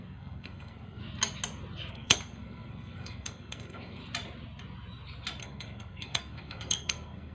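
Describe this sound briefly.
Light metallic clicks and taps, scattered irregularly, from small metal parts being handled and fitted on a motorcycle engine's cylinder block during reassembly. A faint steady low hum runs underneath.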